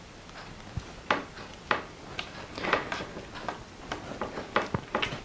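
Paper cut-outs being handled on a table: light rustling and a scatter of small, irregular clicks and taps as a paper embellishment is positioned and pressed into place by hand.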